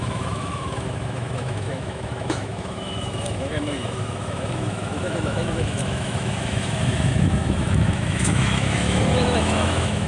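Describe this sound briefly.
People talking quietly and indistinctly over a steady low rumble, with a few faint clicks.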